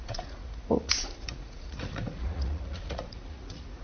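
Scattered light clicks and crackles of crisp fried puri shells being picked up and stuffed by hand with spiced mashed-potato filling.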